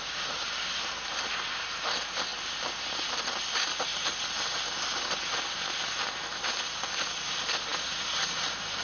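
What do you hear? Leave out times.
Oxy-fuel cutting torch cutting through a steel plate: a steady hiss of the gas jet with crackling from the sparks and molten slag.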